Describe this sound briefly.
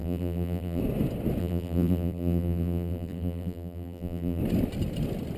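Wind rushing over a helmet-mounted action camera's microphone during a fast downhill mountain-bike descent on loose gravel, with tyre rumble and occasional clatters of the bike over bumps.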